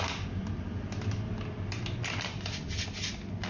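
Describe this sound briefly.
Repeated bursts of dry rustling and light scraping as ground spices are spooned out of glass jars and sprinkled, over a faint steady low hum.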